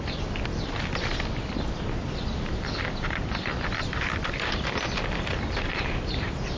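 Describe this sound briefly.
Cats eating wet food from a plastic tray close by.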